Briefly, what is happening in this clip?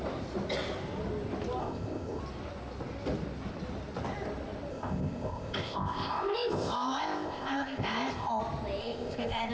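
Indistinct talking in a reverberant school gymnasium: voices away from the microphone, one of them asking a question, with audience murmur behind.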